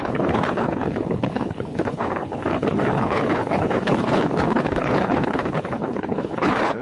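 Wind buffeting the microphone of a camera riding on a moving motorbike: a loud, rough, fluttering rush that cuts off suddenly about six and a half seconds in.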